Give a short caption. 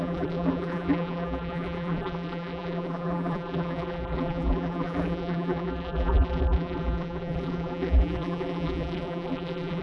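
U.S. Navy LCAC air-cushion landing craft under way, its gas turbines and ducted propellers running at full power in a loud, steady drone with a low hum under a rushing roar of air.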